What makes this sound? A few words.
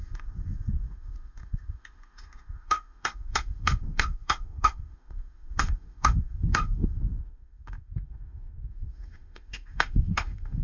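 trowel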